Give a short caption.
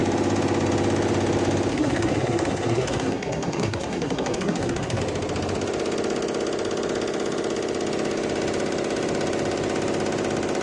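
Multi-head Lejia high-speed computerized embroidery machine stitching, a fast, steady mechanical clatter of many needle heads.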